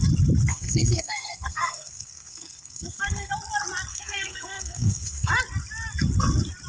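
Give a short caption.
Voices of villagers and children calling out at a distance, on and off.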